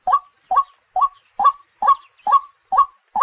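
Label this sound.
waterhen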